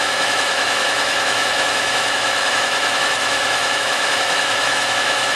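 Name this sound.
table saw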